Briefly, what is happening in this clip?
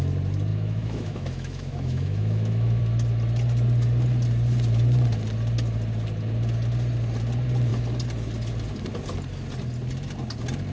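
Car engine running at low speed, heard from inside the cabin while driving slowly over a rough, rocky dirt track; its low hum rises and falls a little, with scattered knocks and rattles from the bumps.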